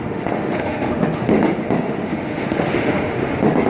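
New Year fireworks and firecrackers going off across the city: sharp bangs and pops over a continuous din, with a quick run of bangs near the end.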